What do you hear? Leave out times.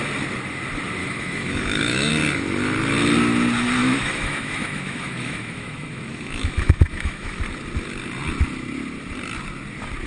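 KTM 450 SMR's single-cylinder four-stroke engine, heard from the rider's helmet, revving up in repeated rising sweeps under acceleration and dropping off between them.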